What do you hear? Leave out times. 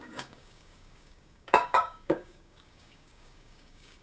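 Gloved hands handling medical supplies on a trolley.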